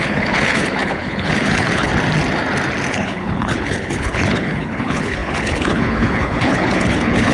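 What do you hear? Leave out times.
Skate wheels rolling on pavement.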